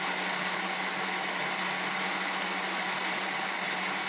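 Countertop electric blender running steadily at low speed, churning orange flesh and juice with vegan yogurt into a smooth liquid.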